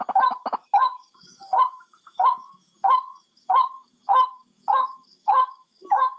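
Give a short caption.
White-breasted waterhen calling.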